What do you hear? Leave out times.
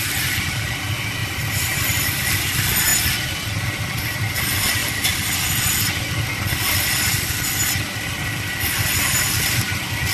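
Band saw running and cutting through a block of epoxy resin and wood, a steady high whine under a hissing cutting noise that swells and fades as the block is pushed into the blade.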